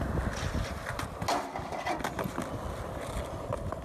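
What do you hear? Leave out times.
Skateboard wheels rolling on concrete with a steady rumble, broken by many sharp clacks of the board striking the ground during flatground tricks.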